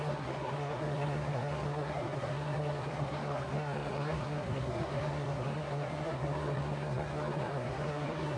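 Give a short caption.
Packard 99319 single-speed 1/5 hp electric motor running at about 1050 rpm, spinning a LAU 20-inch four-blade, 27° pitch propeller: a steady hum with an even rush of moving air.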